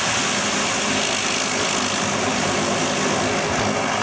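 The turboprop engines and propellers of a de Havilland Canada Dash 8 airliner on the runway, running with a steady drone and hiss.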